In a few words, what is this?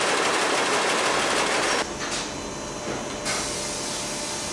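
loom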